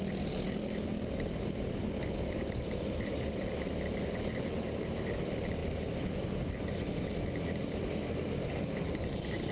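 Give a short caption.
Go-kart driving at speed, heard from a camera on the driver's helmet: a loud, steady motor noise that rises and falls slightly in pitch now and then.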